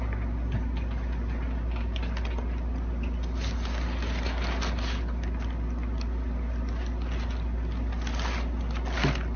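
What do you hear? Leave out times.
Brown kraft packing paper rustling and crinkling in short bursts as a cat shifts about inside a cardboard box, over a steady low hum.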